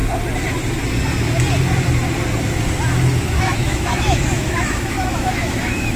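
Indistinct voices of people talking at a distance, over a steady low rumble of outdoor background noise.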